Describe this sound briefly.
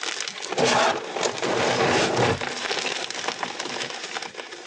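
Dyed gym chalk being crushed and crumbled by hand in a tray of chalk powder: dense crunching and crackling that swells with each squeeze.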